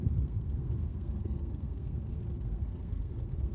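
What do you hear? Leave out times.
Steady low rumble of a car driving on a wet freeway, heard from inside the cabin.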